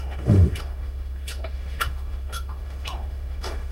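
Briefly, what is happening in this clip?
A man chewing a mouthful of food, with many small wet mouth clicks and smacks scattered throughout.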